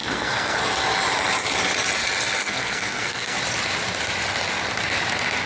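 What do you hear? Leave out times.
Model BR 151 electric locomotive and its block train of freight wagons running past on model track.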